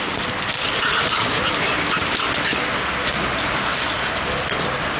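Borzoi puppies play-fighting in loose dirt: scuffling and short, sharp sounds, with brief puppy whines.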